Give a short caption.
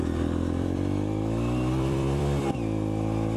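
Honda dirt bike engine heard close from the bike itself as it is ridden across the field.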